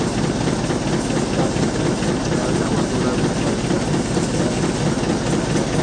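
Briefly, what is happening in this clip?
Steam launch Consuta under way: a steady, even low running noise from the boat's steam engine and its passage through the water.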